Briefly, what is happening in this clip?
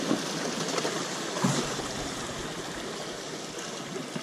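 Small sea waves washing and splashing against shoreline rocks, a continuous uneven wash, with gusts of wind on the microphone.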